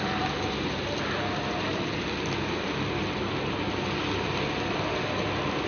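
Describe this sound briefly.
Hot oil sizzling steadily around horse gram dough wheels deep-frying in a kadai, with faint scattered crackles.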